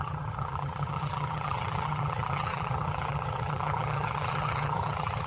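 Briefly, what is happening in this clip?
A diesel-hauled train approaching.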